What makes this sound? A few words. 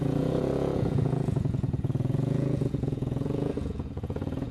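motorcycle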